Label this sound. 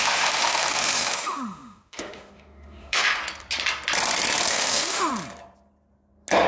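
impact wrench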